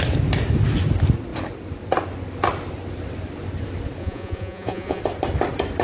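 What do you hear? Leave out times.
Metal rods and a stainless steel grill basket clinking and knocking as they are set in place.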